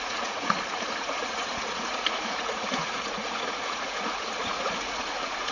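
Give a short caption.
Shallow rocky brook babbling over stones and a small cascade: a steady rush of running water.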